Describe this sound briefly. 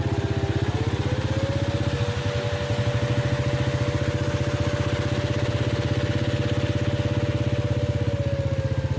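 Small motorcycle engine running steadily while riding.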